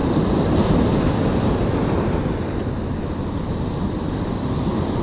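Ocean surf breaking and washing up the sand in a steady rush, with wind buffeting the microphone.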